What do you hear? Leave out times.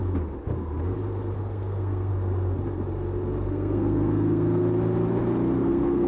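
2008 BMW R1200RT's air/oil-cooled boxer-twin engine running under way, heard from the rider's seat.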